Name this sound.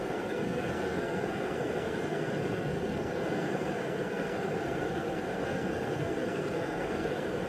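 kerosene stove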